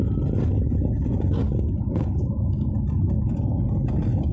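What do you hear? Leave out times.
Steady low rumble of a car driving, its road and engine noise heard from inside the cabin, with occasional light clicks.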